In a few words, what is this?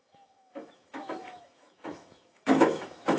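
goat hooves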